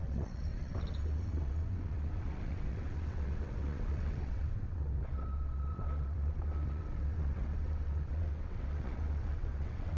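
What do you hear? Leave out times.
Car driving along city streets: a steady low road and engine rumble, with wind noise on the microphone.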